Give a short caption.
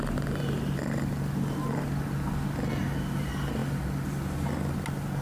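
Young female ragdoll cat in heat purring steadily while being stroked.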